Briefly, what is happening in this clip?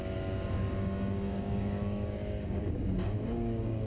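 Spec Miata race car's four-cylinder engine heard from inside the stripped cockpit under hard throttle.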